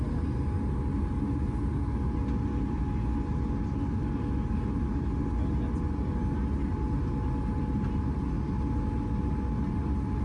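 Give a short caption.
Cabin noise inside a Boeing 737 MAX 9 on approach: a steady loud rumble of airflow and its CFM LEAP-1B engines.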